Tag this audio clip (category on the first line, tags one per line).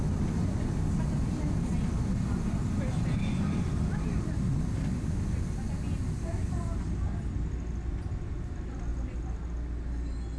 Soundscapes > Urban
train
women
voices
Manila
children
ambience
public-transportation
passengers
announcements
buzzer
men
Philippines
noisy
doors
kids
station
binaural
police-siren
people
soundscape
atmosphere
horn
platform
field-recording
noise
LRT